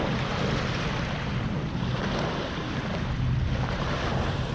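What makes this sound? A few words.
waves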